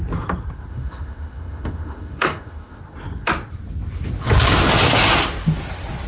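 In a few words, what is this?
curtain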